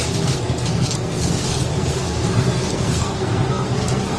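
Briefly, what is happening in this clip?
Scania L94UB single-deck bus under way, heard from inside the cabin: a steady low rumble of engine and road noise, with occasional faint rattles and squeaks.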